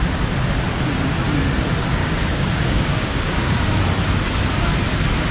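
Steady rushing water of a waterfall stream: an even hiss with no breaks.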